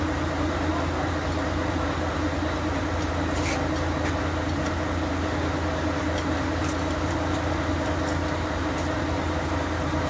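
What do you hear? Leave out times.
A steady low mechanical drone, engine-like, running unchanged throughout, with a few faint clinks and a short click from work under the truck.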